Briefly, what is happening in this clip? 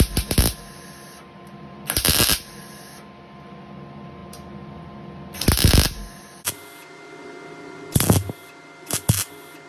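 Wire-feed (MIG) welder tack-welding a sheet-metal patch panel.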